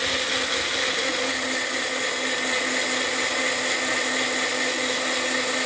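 Small cup-style countertop blender running steadily, puréeing mango: an even, loud whir over a steady motor hum.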